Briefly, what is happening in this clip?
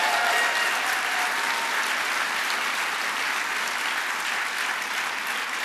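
Audience applauding and cheering.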